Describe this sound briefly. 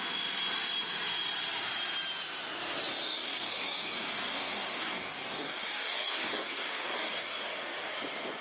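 McDonnell Douglas KC-10A Extender on final approach, its three General Electric CF6 turbofans running as a loud roar with a high fan whine. The whine rises as the jet comes in.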